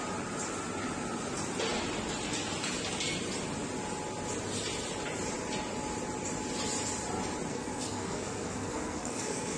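Steady, loud running noise of snack-factory machinery such as a conveyor and extruder line, with a faint steady whine and a few sharp knocks.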